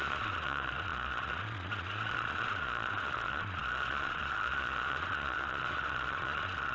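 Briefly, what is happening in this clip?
Off-road 4x4's engine running steadily and loudly, with no clear revving up or down.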